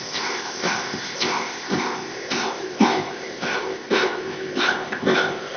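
Three-cylinder Peppercorn A1 steam locomotive 60163 Tornado's exhaust chuffing slowly, a soft beat about twice a second over a steady hiss of steam. The beats grow louder toward the end.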